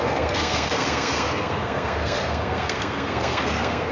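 Truck assembly-hall background noise: a steady din with scattered sharp clicks from work on a truck chassis, and indistinct voices.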